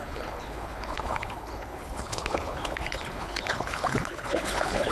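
Flowing river water with splashing as a hooked trout thrashes at the surface by a landing net; the splashes grow more frequent and louder in the second half.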